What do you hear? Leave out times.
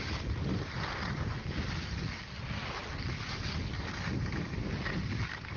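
Wind rushing over the microphone of a camera skiing downhill, with the hiss and scrape of skis carving on snow that swells and fades with the turns.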